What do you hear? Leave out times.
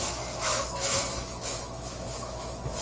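Fluffy white cloud slime being stretched and pulled apart by hand, giving a series of soft, irregular rubbing noises.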